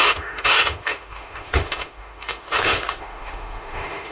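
Clicks and short rasps of hand-tool work on a small wooden base: a screwdriver turning a screw, then the handling of small parts, with one sharp knock a little under three seconds in.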